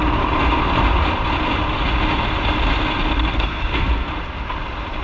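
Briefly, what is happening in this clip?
Motorcycle riding at speed: engine running with a steady low rumble and wind noise, its note rising and easing off a few times as the throttle changes.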